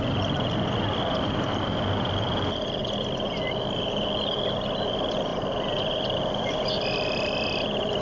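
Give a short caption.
Frogs trilling in a steady chorus: high, rapid, pulsing trills that overlap without a break.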